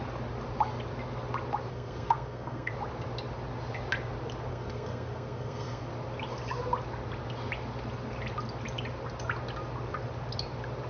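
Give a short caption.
Cooking oil poured from a bottle into a wok, faint.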